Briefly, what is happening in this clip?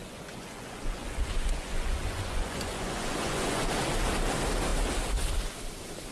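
Ocean surf.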